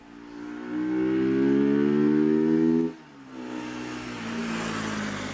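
Bajaj Pulsar RS200 single-cylinder motorcycle engine, breathing through a K&N conical air filter, accelerating hard. The revs climb steadily, fall sharply just after three seconds as it shifts up, then climb again more quietly.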